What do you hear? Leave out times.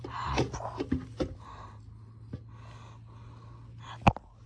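Handling noise.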